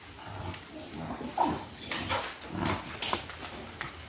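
Two puppies play-fighting on dirt, making short, irregular vocal noises, with scuffling in between.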